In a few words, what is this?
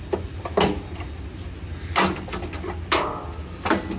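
mower deck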